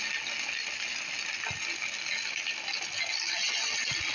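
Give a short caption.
Sabudana vadas deep-frying in hot oil in an aluminium kadhai.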